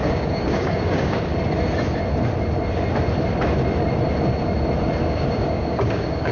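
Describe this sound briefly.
Freight train cars rolling past: steel wheels running on the rails with a steady rumble and rapid clicking. A thin, steady high ringing tone runs over it.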